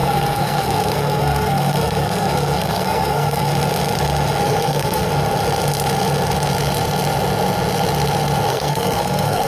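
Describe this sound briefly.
Gas-shielded (dual shield) flux-cored wire welding arc, run at about 26.5 volts and 480 wire feed speed, crackling steadily through one continuous pass.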